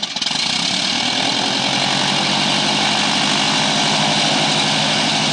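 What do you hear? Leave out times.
Aerosport IO-360 180 hp fuel-injected four-cylinder aircraft engine of an RV-7 running with its propeller turning, just after its first-ever start.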